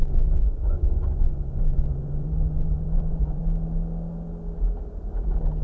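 Ferrari F430 Spider's 4.3-litre V8 running at a steady cruise, its note creeping up slightly, then dropping away about four and a half seconds in as the throttle eases and settling lower. A heavy low rumble of wind and road noise comes through the open-top cabin.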